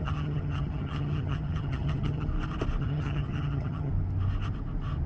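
A steady low hum, with soft irregular clicks and rustling from hands pressing the buttons on a 12V compressor fridge's control panel.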